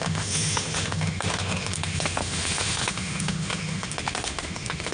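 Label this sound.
rain drips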